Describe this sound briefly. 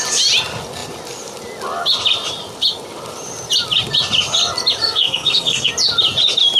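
Small songbirds chirping and calling: bursts of quick, high chirps and short whistled notes with brief pauses between them.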